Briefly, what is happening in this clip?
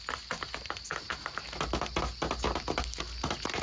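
Close handling of a paper sticker sheet: crinkling, rustling and the crackle of stickers peeling off their backing, with scattered clicks.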